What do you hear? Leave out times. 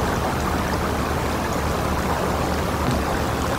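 Steady, faint rushing outdoor background noise.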